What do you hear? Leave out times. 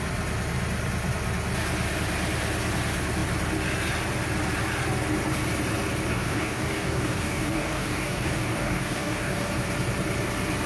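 Chris-Craft 305 V8 marine engine firing up and running at a steady idle on a test run, heard close up in the engine compartment.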